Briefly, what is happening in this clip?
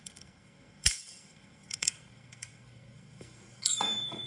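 Metal shop tools being handled.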